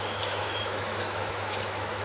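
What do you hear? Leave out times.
Steady hiss with a low hum underneath, and now and then a short click or smack of hand-eating from a metal plate as rice is mixed and lifted by the fingers.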